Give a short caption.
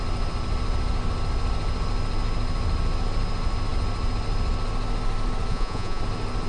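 Cabin noise of a Robinson R66 helicopter in cruise flight: a steady low rumble from the rotor and its Rolls-Royce RR300 turbine, with a few steady whining tones over it.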